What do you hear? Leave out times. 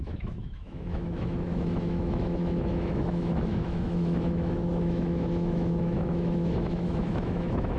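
Boat outboard motor running steadily underway, a constant engine hum under heavy wind buffeting the microphone.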